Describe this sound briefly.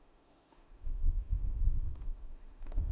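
Tennis rally on a grass court: the ball is struck back and forth with sharp racket knocks and short grunting cries from the players.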